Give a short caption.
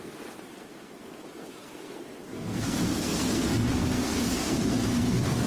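A fishing boat's outboard engines running at speed, with water rushing past the hull and wind on the microphone.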